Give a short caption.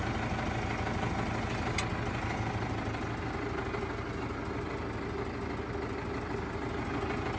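Mahindra 4550 tractor's diesel engine idling steadily close by.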